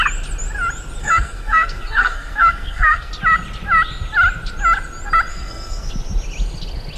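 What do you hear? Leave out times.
Songbirds singing in spring woods.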